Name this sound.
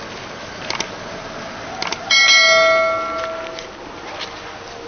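bell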